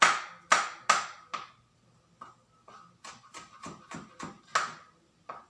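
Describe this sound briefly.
Kitchen knife chopping on a cutting board.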